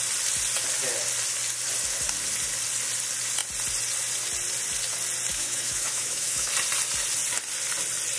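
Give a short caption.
Tilapia and swai fillets frying in oil in a pan: a steady sizzle with faint small crackles.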